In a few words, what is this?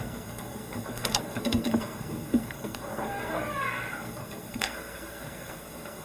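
computer clicks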